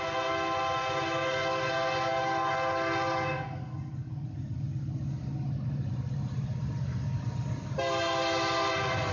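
Diesel freight locomotive's multi-chime air horn blowing a long warning blast at a grade crossing. The blast breaks off about three and a half seconds in, leaving the rumble of the approaching train, and a second blast begins about eight seconds in.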